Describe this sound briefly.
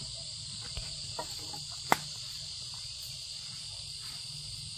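Insects drone steadily at a high pitch.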